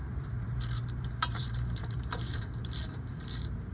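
Ratchet handle with an 8 mm hex bit tightening a set screw on a galvanized pipe fitting: irregular metallic clicks and clinks, about seven in all, over a steady low hum.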